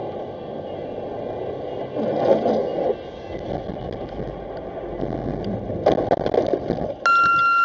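A car's tyre and road noise on a snow-covered road, with two louder bursts of crunching, rushing slush noise as the car ploughs through the snowy lane and skids, about two and a half and six seconds in. Near the end a loud, steady, high-pitched tone sounds for about a second and cuts off suddenly.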